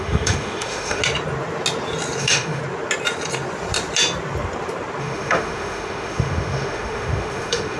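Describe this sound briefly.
Light, scattered clinks and taps of kitchen vessels and utensils being handled.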